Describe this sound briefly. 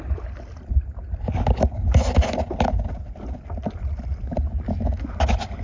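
Water lapping and slapping against a small boat's hull, with wind rumbling on the microphone.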